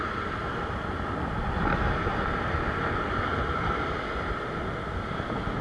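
Wind rumbling on the microphone over the steady wash of surf breaking on a rock ledge, with one short light knock about two seconds in.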